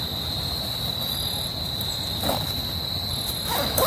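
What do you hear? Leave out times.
Crickets trilling, one steady high-pitched note that never lets up, with a few short rustles and light knocks scattered through.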